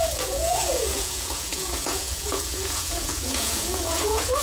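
Chicken wings and ribs sizzling over charcoal on a kettle grill, a steady hiss, with metal tongs clicking against the grate and meat a few times.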